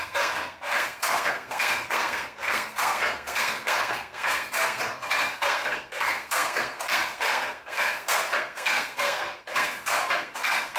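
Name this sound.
handloom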